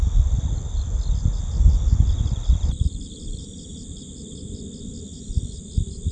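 Wind buffeting the microphone in low gusts, with crickets chirping in a rapid, even pulsing rhythm over a steady high insect trill. The wind eases about two and a half seconds in while the crickets go on.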